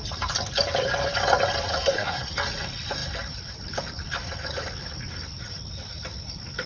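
Water pouring in a thin, faint stream from a plastic gallon jug into a car's Moroso coolant overflow tank, filling the cooling system before it is bled.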